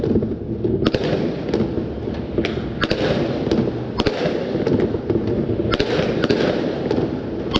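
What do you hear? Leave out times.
Many fireworks and firecrackers going off at once.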